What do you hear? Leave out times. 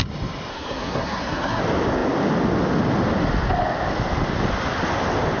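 Rushing whitewater of a river in high spate, heard from a camera on a kayak with splashes washing over the housing.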